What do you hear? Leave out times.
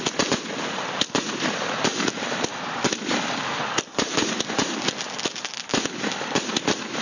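Fireworks display: continuous crackling and popping from crackle effects and bursting stars.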